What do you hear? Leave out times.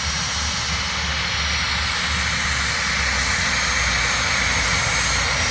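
Bombardier Challenger 350 business jet's twin Honeywell HTF7350 turbofans running close by as it taxis: a loud, steady jet roar with a high turbine whine on top.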